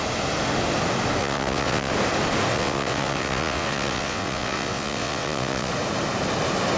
Bali Dist., New Taipei City - the waves
Sound of the waves
Zoom H2n MS+XY
New Taipei City, Linkou District, 西部濱海公路